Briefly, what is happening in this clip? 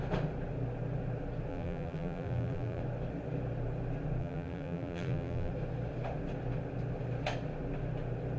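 A steady low machine hum, with a few scattered sharp knocks and clicks.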